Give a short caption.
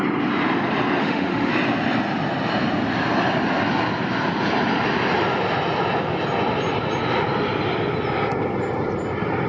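Jet airliner climbing out after takeoff, a Boeing 757: a loud, steady rumble of its engines at takeoff thrust.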